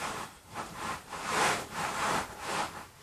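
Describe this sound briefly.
A run of soft scuffs and rubbing from bare feet shifting on a rubber balance disc as a person steps onto it and finds his balance.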